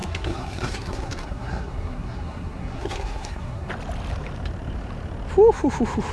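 Water splashing and slapping as a hooked tarpon thrashes at the surface beside a kayak, with scattered sharp splashes over a steady low rumble. A brief voice-like exclamation comes near the end.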